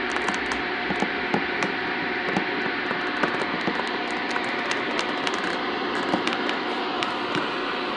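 Steady hissing noise with many irregular crackles and clicks scattered through it, several a second. Near the end the crackles thin out.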